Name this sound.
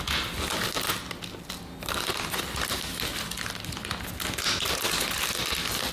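plastic bag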